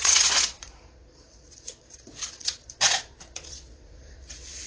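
Handling of a clear plastic bag of crystal stones: a short crinkle of the plastic at the start, then a few light clicks and knocks, one sharper about three seconds in.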